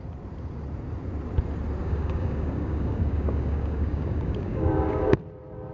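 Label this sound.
train horn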